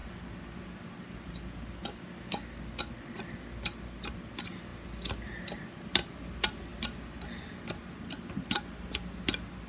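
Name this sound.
computer fan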